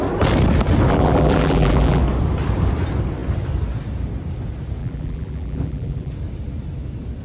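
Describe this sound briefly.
Blast wave from a massive explosion of stored nitrate reaching the phone.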